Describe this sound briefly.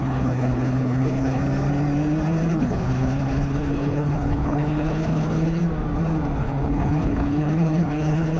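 Rotax DD2 kart's 125 cc two-stroke single-cylinder engine at racing speed. Its note climbs under acceleration and falls away several times as the kart slows for corners.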